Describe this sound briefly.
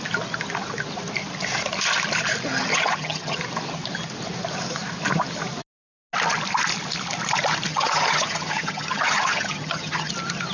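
Shallow water splashing and sloshing as people wade through it and drag a bamboo fish trap, in irregular bursts.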